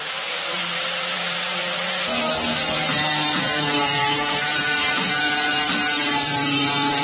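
Power tool running steadily on sheet metal, its tone changing about two seconds in.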